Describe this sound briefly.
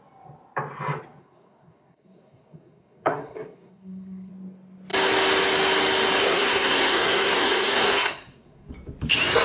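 A thin hand file rasping in quick strokes inside the hole of a cast-iron vise base.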